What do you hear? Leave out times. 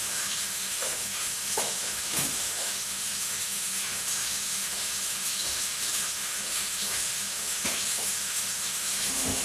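Chopped onions, carrots and celery sizzling in a pot on the stove as they are stirred: a steady hiss, with a few knocks and scrapes of the stirring utensil against the pot.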